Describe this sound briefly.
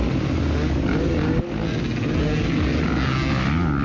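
Off-road motorcycle engine heard from on board, revving hard and rising and falling in pitch again and again as the bike accelerates and shifts over dirt, with the engines of other dirt bikes running close by.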